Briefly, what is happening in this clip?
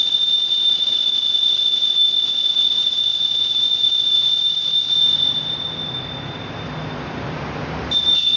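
Elevation bell sounding at the consecration.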